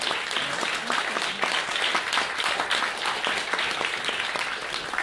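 Audience applauding: a dense, steady run of hand claps.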